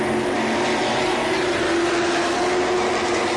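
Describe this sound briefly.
A pack of Sportsman-class stock cars racing past at speed, their V8 engines running hard.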